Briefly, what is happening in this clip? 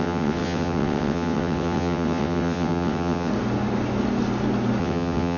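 Steady low machine hum under a constant hiss.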